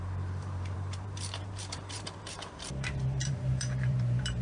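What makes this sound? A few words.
wire brush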